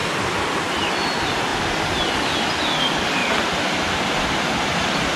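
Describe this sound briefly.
Shallow forest stream running with a steady rush of water, with scattered short high chirps over it.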